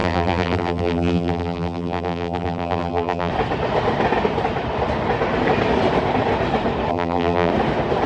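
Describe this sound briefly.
A diesel-hauled express train passing close by at speed.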